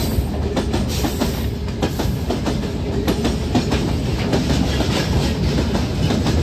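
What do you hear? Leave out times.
Freight train of open-top gondola wagons rolling past at close range: a steady, loud rumble of steel wheels on rail with a rapid, continuous clicking of wheelsets over the track.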